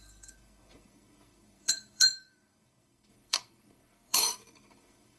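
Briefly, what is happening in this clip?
Metal teaspoon stirring coffee and clinking against a ceramic mug, ringing lightly.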